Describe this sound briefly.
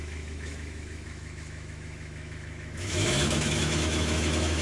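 Toyota Hiace van engine idling.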